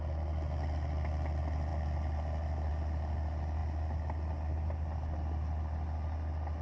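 Engine of a tracked Ford tractor running steadily with a deep, constant hum while it drives a rear-mounted rotary tiller through wet paddy mud.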